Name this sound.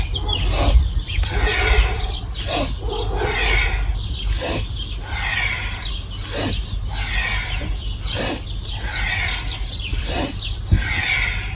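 bird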